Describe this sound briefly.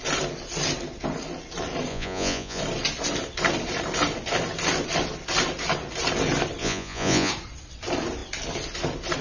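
A cow being milked by hand: quick, rhythmic squirts of milk, one jet after another, hitting the milk in a plastic bucket.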